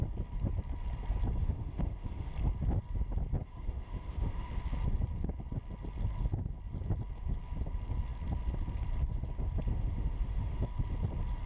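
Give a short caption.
Wind buffeting and road rumble picked up by a camera mounted low on a moving recumbent low racer bike, a loud continuous rumble jostled by small bumps, with a thin steady whine above it.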